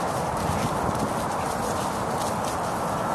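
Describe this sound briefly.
Dogs' paws and a person's footsteps moving over wood-chip mulch, with faint scattered rustles and ticks over a steady background hiss.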